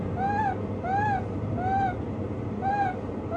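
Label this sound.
monkey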